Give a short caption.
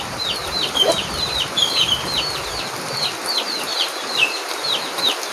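Chicks peeping in rapid high chirps, each sliding downward, over a steady hiss of rain.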